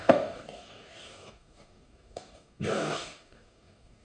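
Cardboard packaging being handled as a large LED grow-light bulb is pulled out of its box: a sharp click, light rustling and another click, then a short, louder breathy rush near the end.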